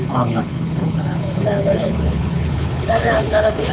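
A woman talking in short phrases over a steady low rumble, like an idling engine, that grows louder in the middle.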